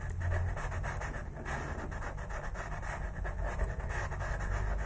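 Pastel pencil scratching across textured pastel paper in many quick, short shading strokes.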